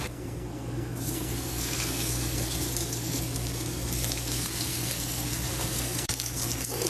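Spice-coated fish sizzling as it fries in hot oil in a non-stick pan, a steady crackling hiss that starts about a second in, over a steady low hum.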